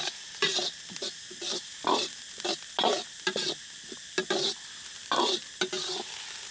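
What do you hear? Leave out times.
A metal ladle scraping and clinking against a steel wok as it stirs minced aromatics frying in hot oil, over a sizzle.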